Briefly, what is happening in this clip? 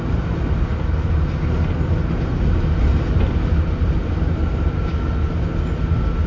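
Leyland Atlantean AN68/1R double-decker bus under way, its rear-mounted Leyland O.680 diesel running steadily with road noise.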